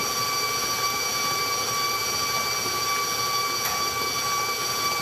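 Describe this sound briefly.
Electric stand mixer running under load, its beater creaming a large batch of butter and sugar, with a loud, steady motor whine.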